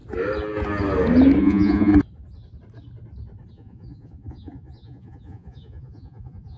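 A calf moos once, loudly, for about two seconds, and the call cuts off abruptly. After it, faint bird chirps repeat a few times a second.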